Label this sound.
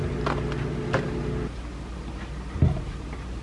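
liquid pouring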